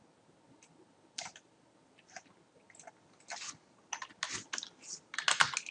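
Typing on a computer keyboard: a few scattered keystrokes, then a quicker run of keystrokes from about three seconds in.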